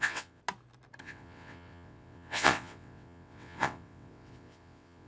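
Flat screwdriver prying at the clipped seam of a plastic external hard-drive enclosure: a few sharp plastic clicks and snaps, three close together near the start, the loudest about two and a half seconds in and another near four seconds, over a low steady hum.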